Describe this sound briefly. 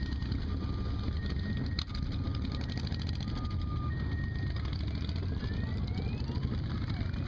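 A group of cruiser motorcycles riding slowly past in a column, their engines rumbling at low revs.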